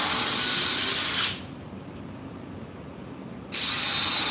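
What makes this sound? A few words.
drill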